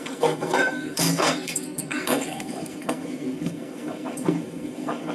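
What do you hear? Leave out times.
Handheld gas lighter clicked again and again at a gas stove burner to light it.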